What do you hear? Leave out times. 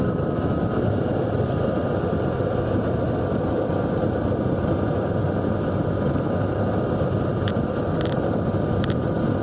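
Wind rushing over the microphone of a bike-mounted action camera on a fast road-bike descent at about 40 mph, mixed with tyre noise on the asphalt. Scattered short clicks and taps come through now and then.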